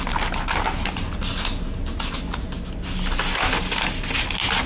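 Soft paper handling: a lined guide sheet being slipped behind a notebook page, with light rustling and scattered small clicks, and a couple of sharper ticks in the second half.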